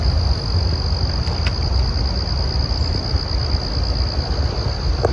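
A steady, high-pitched insect trill held as one unbroken tone, over a low rumble, with a couple of faint clicks.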